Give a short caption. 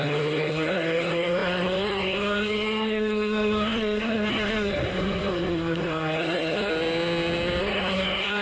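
Arisco 100cc two-stroke kart engine running hard on track, its pitch climbing on the straights and dropping as the kart slows for each corner, several times over.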